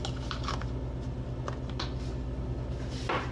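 Small clicks and taps of spice containers being set down and picked up on a kitchen counter, with one sharp click near the end, over a steady low hum.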